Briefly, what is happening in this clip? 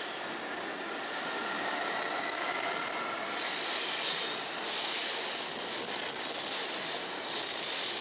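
Freight train headed by Class 66 diesel locomotive 66751 running through.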